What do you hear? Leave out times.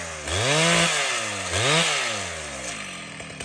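Large two-stroke chainsaw throttled up and down in repeated bursts: several quick blips.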